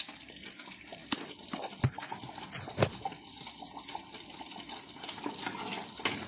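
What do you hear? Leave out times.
Kitchen sounds: a steady watery hiss with frequent small clicks and a few louder knocks.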